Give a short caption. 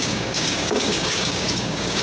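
Scattered light clicks and rustles of food packaging and dishes being handled at a table, over a low steady hum.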